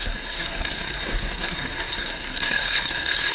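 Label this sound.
electric motor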